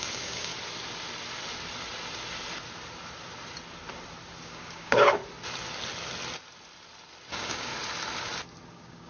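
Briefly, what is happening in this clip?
Chicken and vegetables sizzling in a frying pan as they are stirred, a steady frying hiss whose loudness jumps up and down abruptly several times. A few short scrapes of a utensil in the pan cut through.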